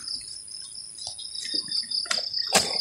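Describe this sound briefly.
Steady, high-pitched buzz of insects, with a few short clicks and knocks of cut sugarcane pieces being handled.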